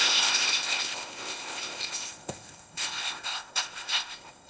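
Goldfish snack crackers pouring from their carton onto a plate: a dense rattle that starts suddenly and thins out over about a second and a half. A few scattered clicks and rustles follow as a hand spreads the crackers.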